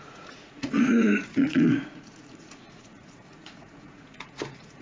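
A man clears his throat once, about a second in. After it there are a few faint clicks and taps from the knife against the salmon and the cutting board as the fish is being stuffed.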